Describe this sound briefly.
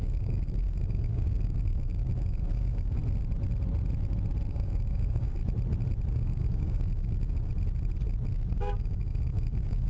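Car engine and tyre noise, a steady low rumble heard from inside the cabin while driving, with faint rises and falls in engine pitch.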